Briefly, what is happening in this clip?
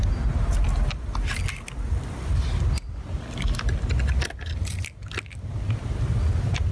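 Uneven low rumble of wind buffeting the microphone, with scattered clicks and scrapes from handling the test probes and moving over loose track ballast.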